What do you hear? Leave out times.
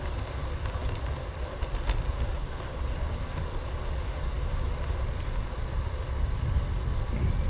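Wind buffeting the microphone of a handlebar-mounted camera on a moving bicycle, a loud steady low rumble mixed with tyre noise on asphalt and a faint steady hum.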